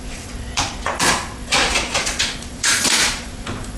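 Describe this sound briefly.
Groceries being put away in a refrigerator: a string of knocks and clunks as containers are set on the shelves.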